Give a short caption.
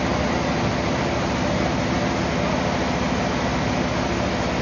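Large log band sawmill running steadily without cutting: a constant machine hum and hiss.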